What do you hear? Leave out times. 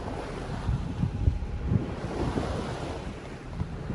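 Sailboat's bow pushing through choppy sea: water rushing and splashing along the hull, swelling and easing with each wave, over heavy wind buffeting the microphone.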